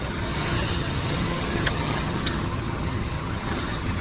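Road traffic: a steady rumble of cars and other vehicles, with a few faint clicks.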